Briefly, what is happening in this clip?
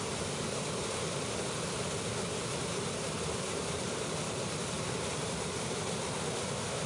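Aira Beck in flood, rushing over rock slabs and down the falls at Aira Force.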